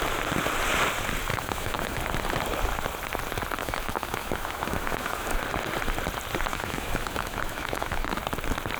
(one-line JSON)
{"title": "Kopalino, beach - torrential rain", "date": "2016-05-27 13:43:00", "description": "walking along the sea shore in rain with the hood of my jacket on. rain drops drumming on the fabric, muted sound of the waves. rain easing off. (sony d50 + luhd pm-01bins)", "latitude": "54.81", "longitude": "17.82", "altitude": "6", "timezone": "Europe/Warsaw"}